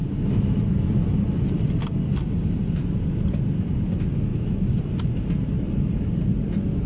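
Steady low drone of an Airbus airliner cabin in flight, engine and airflow noise. A few light clicks and knocks sound as the plastic seatback tray table is unlatched and folded down.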